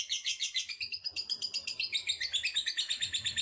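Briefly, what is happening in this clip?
Lovebird calling.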